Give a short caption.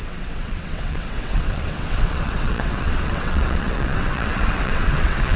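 Wind buffeting the microphone: a low rumbling noise that gusts up and down.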